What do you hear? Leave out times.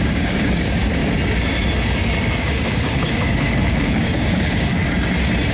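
Empty covered hopper cars of a CSX freight train rolling past close by: a steady, loud rumble of steel wheels on the rails with clickety-clack.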